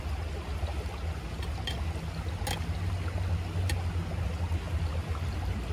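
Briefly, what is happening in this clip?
Shallow creek flowing over rocks.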